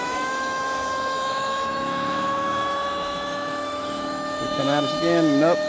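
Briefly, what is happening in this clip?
Electric motor and propeller of an RC foam plane whining in flight, its pitch shifting with the throttle.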